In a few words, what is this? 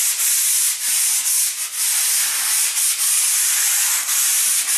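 sandpaper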